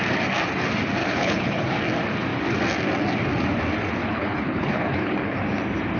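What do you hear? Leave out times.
Military fast jet flying its air display overhead: loud, steady jet engine noise that does not let up.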